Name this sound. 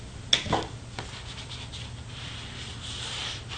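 handling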